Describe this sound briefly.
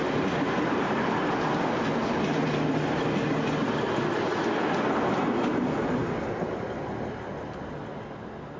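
Two coupled V/Line VLocity diesel railcar sets passing close by: a loud steady sound of underfloor diesel engines and wheels running on the rails.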